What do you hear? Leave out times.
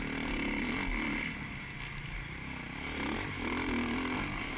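TM MX450Fi motocross bike's four-stroke single-cylinder engine revving hard under race load, its pitch climbing and dropping again and again as the throttle opens and shuts through the gears.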